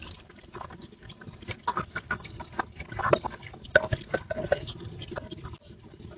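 Thick chicken gravy pouring from a glass bowl into a glass baking dish, with a rubber spatula scraping the bowl. It makes faint, irregular little plops and scrapes.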